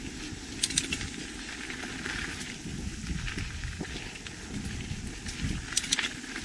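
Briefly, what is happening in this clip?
Mountain bike rolling at speed along a dirt singletrack: a steady rumble of knobbly tyres on packed dirt and gravel, with the bike's frame and drivetrain clattering and a few sharp knocks over bumps.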